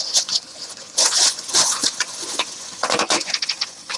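Plastic shopping bag rustling and crinkling as plastic food packaging is stuffed into it, with a quick run of sharp plastic clicks about three seconds in.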